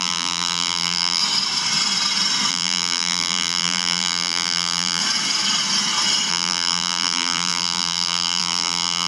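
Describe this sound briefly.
Model train of two class 20 diesel locomotives hauling HAA merry-go-round hopper wagons, running steadily with a diesel engine drone and the rattle of wheels over the track.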